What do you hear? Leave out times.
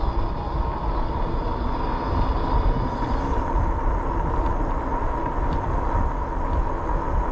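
Riding noise from a Rad Rover e-bike: a steady whine from its 750 W rear hub motor under pedal assist, over the rumble of wind on the microphone and the fat tyres on pavement.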